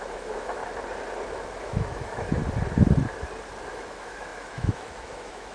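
Steady outdoor background hiss with low gusts of wind buffeting the microphone, about two seconds in, around three seconds in (the loudest), and once more near five seconds.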